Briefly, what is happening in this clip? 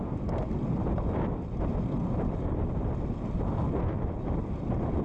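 Wind rushing over the microphone of a camera on a road bike moving at speed, a low, uneven rush that keeps swelling and dipping.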